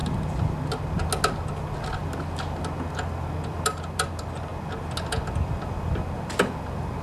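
Small, irregular metal clicks and ticks as a replacement control cable's end fitting is handled and hooked onto the bracket tab of a Craftsman push mower, with one sharper click near the end, over a faint low steady hum.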